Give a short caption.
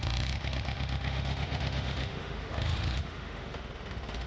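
Diesel engine of an Ostrówek K-162 loader running under load as the machine is driven and steered.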